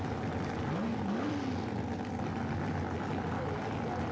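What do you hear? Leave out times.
Two Top Alcohol Funny Car drag racing engines running loudly at the starting line with short revs.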